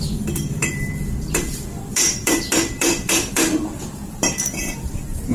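Metal tool striking metal on a motorcycle's rear suspension: a quick run of about six sharp, ringing clinks, about three a second, with a few fainter clicks before and after.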